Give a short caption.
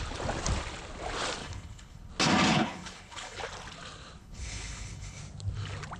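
Water sloshing and splashing as a magnet-fishing rope is hauled in hand over hand, dragging the magnet along the creek bottom.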